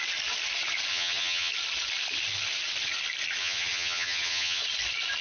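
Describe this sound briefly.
Hot oil sizzling steadily around whole fish shallow-frying in a pan.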